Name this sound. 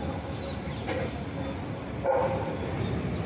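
dog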